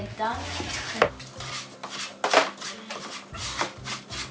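A wooden spoon stirring a thick oat mixture in a mixing bowl, scraping and knocking against the bowl's sides in a run of irregular strokes.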